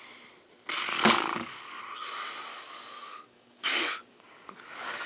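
A man breathing noisily through his nose and mouth: a sharp breath about a second in, a long hissing breath from about two to three and a half seconds, and another short sharp breath near four seconds.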